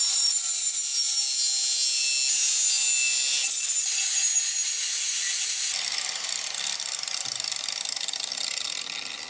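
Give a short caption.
Handheld angle grinder grinding the edge of a forged leaf-spring steel blade clamped in a vise.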